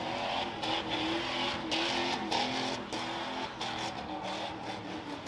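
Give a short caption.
Rough-truck race pickup's engine revving hard as it drives a rough dirt course, the pitch held high and wavering with the throttle, with scattered knocks and clatters over it.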